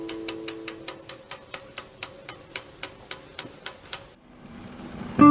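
Even ticking, about five ticks a second, that stops about four seconds in, over a held chord that fades away. Near the end, a strummed acoustic guitar chord comes in loudly.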